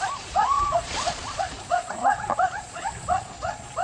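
White chicken calling: a rapid run of short, squeaky notes, about three or four a second, several overlapping at slightly different pitches.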